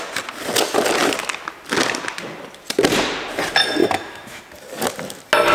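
A cardboard box being opened and its packing paper rustled and crinkled, with handling knocks. There is a brief metallic clink near three and a half seconds in and a sharp knock near the end as metal parts come out of the box.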